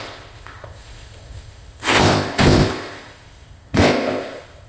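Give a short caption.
Heavy corrugated cardboard of a large shipping box being torn and pulled apart by hand: five loud ripping, crunching bursts, each dying away quickly.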